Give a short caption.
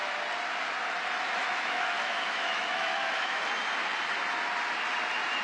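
A large audience applauding at length.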